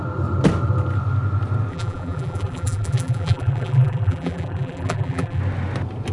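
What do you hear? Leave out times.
A car engine idling steadily, with scattered sharp clicks and taps such as keys and a door handle.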